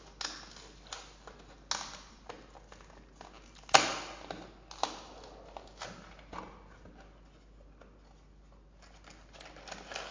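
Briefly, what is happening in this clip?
Thin cardboard carton being handled and opened: a scattering of sharp clicks and short rustles as the flap is pried up and the box pulled open.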